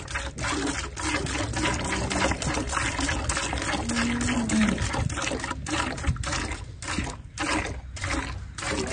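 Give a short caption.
Cow being milked by hand, milk squirting into a pail in a quick run of streams.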